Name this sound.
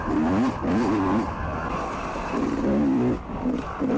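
dirt bike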